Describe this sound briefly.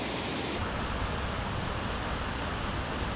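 Waterfall water rushing and splashing over rocks and a stepped cascade, close to the microphone: a steady, loud rush whose tone changes abruptly a few times.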